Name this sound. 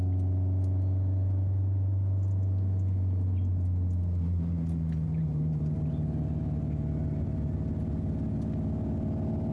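car engine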